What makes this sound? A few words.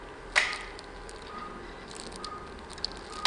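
patient monitor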